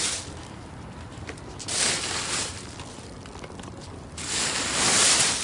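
Plastic bags crinkling and rustling as they are handled and pushed aside, in three bouts. The last and longest, from about four and a half seconds in, is the loudest.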